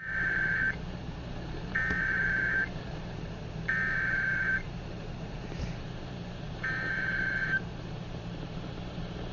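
Four bursts of Emergency Alert System SAME header data, each about a second long, received over AM radio through a radio's speaker with a steady hum underneath; they open a flash flood warning. A single steady attention tone begins just at the end.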